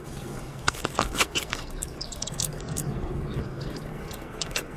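Scattered small sharp clicks and taps of hands working plastic push clips into the fender trim at a car's front wheel arch, a few in quick succession.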